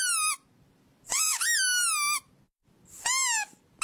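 Pug puppy crying in high-pitched squeals, about once a second. Each squeal rises sharply and then slides down in pitch.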